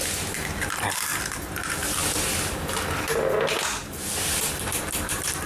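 Clicks and knocks of a stand mixer's stainless-steel bowl and tilt head being handled: an egg goes into the batter and the whisk head is lowered and locked, with the motor not yet running.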